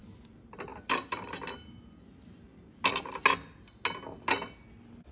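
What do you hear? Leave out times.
Porcelain plates clinking against each other as plates in a stack are lifted and set back down: sharp clinks with a brief ring, coming in two bunches.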